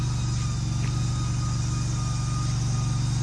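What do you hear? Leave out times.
Engine of the machine moving the shed running at a steady speed: a constant low drone with no change in pitch.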